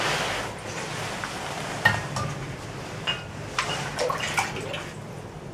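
Water sloshing as someone wades through deep flood water inside a concrete chamber, followed by a series of sharp splashes and plops from about two seconds in until about five seconds in.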